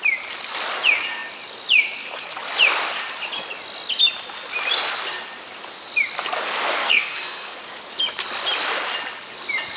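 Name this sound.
water lapping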